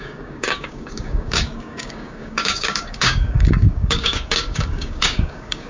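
Metal tools tapping and prying at a PlayStation 2's steel shield as brass connector prongs are knocked out, giving a scattering of sharp metallic clicks and clinks, sparse at first and busier from about halfway, with a few duller knocks in the middle.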